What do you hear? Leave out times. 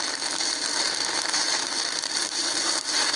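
Stick welding arc of a 1/8-inch 6010 electrode, crackling and sputtering steadily as a bead is laid along the steel.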